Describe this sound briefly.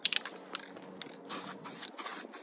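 Aerosol spray can hissing in many short bursts as it is sprayed in quick passes.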